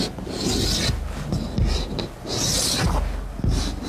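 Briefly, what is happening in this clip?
Chalk writing on a chalkboard: a series of short scratchy strokes, each with a light tap of the chalk against the board, as the same curved stroke is drawn again and again.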